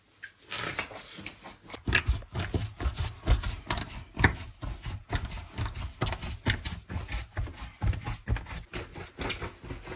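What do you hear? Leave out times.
Large batch of bread dough being kneaded by hand in a wooden trough.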